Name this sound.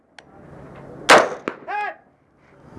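rifle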